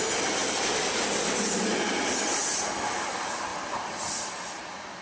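SEPTA Silverliner IV electric multiple-unit train cars rolling along the rails past the platform, a steady rumble of wheels on track that fades as the train pulls away.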